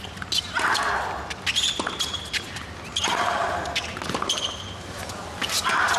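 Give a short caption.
Tennis rallies on a hard court: rackets striking the ball and the ball bouncing, a run of sharp pops throughout.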